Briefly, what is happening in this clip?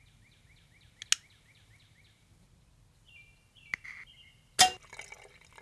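A songbird chirping in a rapid run of short repeated notes.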